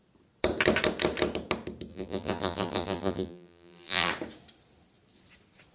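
Small Torx screwdriver clicking quickly, about seven clicks a second for nearly three seconds, as the screws go back into the Tracker G500 GPS collar's cover. A brief rattle follows, then a single sharp tap near the end.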